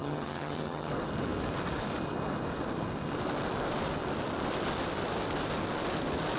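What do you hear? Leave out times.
E-flite Apprentice RC trainer plane in flight, heard from its onboard camera: the electric motor and propeller running steadily under heavy wind rush over the microphone.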